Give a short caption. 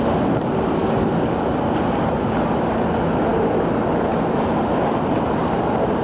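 Sailboat's inboard engine running steadily under way, a low even drone beneath a loud, constant rumble.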